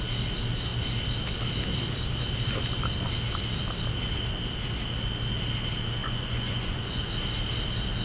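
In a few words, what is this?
cricket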